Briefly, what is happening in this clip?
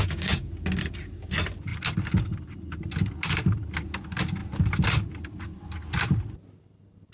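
Hands handling and fitting LEGO Technic plastic parts on a model crane: scattered clicks, snaps and rattling.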